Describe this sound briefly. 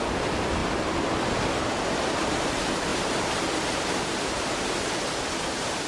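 Meltwater plunging down a glacier mill (moulin), a deep shaft in the ice, making a loud, steady rushing noise.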